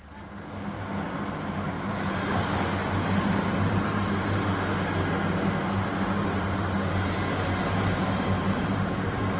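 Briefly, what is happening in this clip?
City street traffic with an army Thales Hawkei light armoured vehicle driving past.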